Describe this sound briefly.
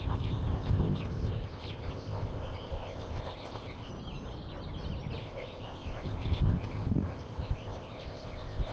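Many birds calling over the water, a dense chatter of short, high calls, over a low, gusty rumble of wind on the microphone.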